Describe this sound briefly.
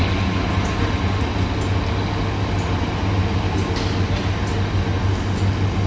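Freight train of open box wagons rolling steadily past, a continuous rumble of wheels on rail with a few sharp clicks.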